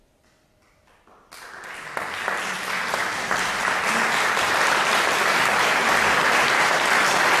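Audience applause breaking out about one and a half seconds in after a near-silent pause, swelling quickly and then holding steady.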